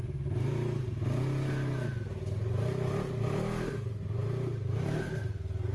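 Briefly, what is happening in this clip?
Polaris RZR XP 1000 side-by-side's parallel-twin engine revved in repeated throttle bursts.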